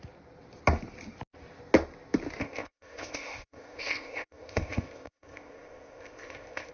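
Hard plastic lunch box and food packets handled and set into an insulated lunch bag: a string of sharp plastic clacks and knocks with rustling between, broken off abruptly every half second or so.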